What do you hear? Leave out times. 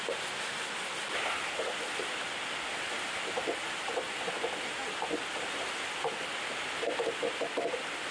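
Eel pieces frying in a wok with a steady sizzle.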